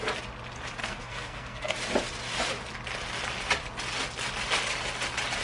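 Clear plastic packaging bag crinkling and rustling as it is handled and opened, with irregular crackles and a few sharper clicks about two seconds in.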